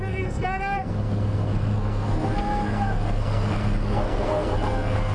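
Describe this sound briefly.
Loud steady rush of wind and propeller-engine drone through the open door of a jump plane in flight.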